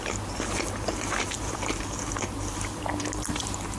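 Soft, close-miked mouth sounds of chewing food: scattered small wet clicks and smacks between pauses in talk.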